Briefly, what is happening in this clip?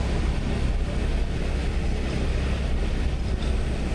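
Motor scooter riding along a street in traffic: a steady, loud rumble of engine, tyres and wind on the microphone.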